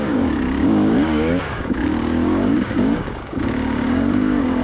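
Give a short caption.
Trail motorcycle engine revved hard over and over while climbing a slope of loose rock steps.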